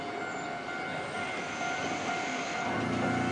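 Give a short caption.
Hankai Tramway low-floor tram pulling in and coming to a stand: wheels clicking over the rails with a faint high wheel squeal.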